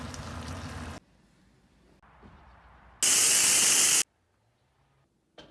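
A car-wash pressure wand spraying foam onto a car: about a second of loud, even hiss, the loudest sound here. Around it are other short, quieter snippets of noise, and a brief burst near the end.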